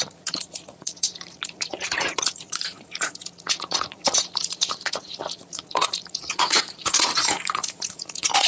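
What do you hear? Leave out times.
Shiba Inu chewing a chicken foot, its teeth crunching through the bones in quick, irregular crunches and bites.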